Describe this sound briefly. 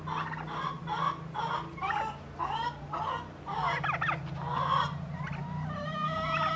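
Domestic chickens clucking and cackling in rapid runs of short calls.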